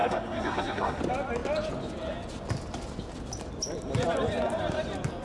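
Men's voices calling out during a small-sided football game, with a few sharp thuds of the ball being kicked on a hard court.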